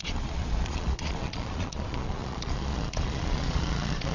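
Steady outdoor street noise with a heavy low rumble, likely traffic and wind on the microphone, broken by a few sharp clicks.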